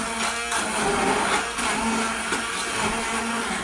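Handheld immersion blender running on its medium setting, submerged in a saucepan of simmering whole peeled tomatoes and pureeing them into sauce. It is a steady motor hum under a gritty whir of liquid being churned, and it stops right at the end.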